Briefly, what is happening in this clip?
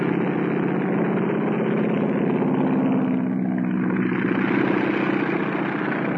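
Propeller airplane's piston engine running steadily.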